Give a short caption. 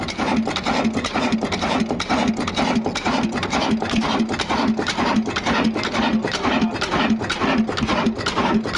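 Old Ruston Hornsby stationary diesel engine running steadily.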